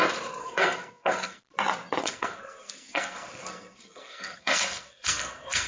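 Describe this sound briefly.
Scattered knocks and scrapes as fried mint leaves are tipped from a steel plate into a stone mortar and pushed in with a wooden spatula.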